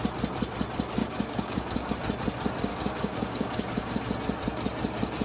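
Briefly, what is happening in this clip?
Engine of a motorised sugarcane juice cart running steadily at idle.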